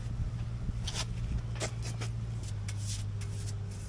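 A steady low mechanical hum, with a few short sharp clicks and taps of things being handled over it.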